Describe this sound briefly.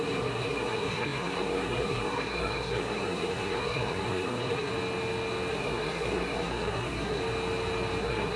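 Underfloor motor-generator (MG) of a Sotetsu 9000 series electric train, a unit reused from retired 6000 series cars, running steadily: a constant whine over a low hum that does not change.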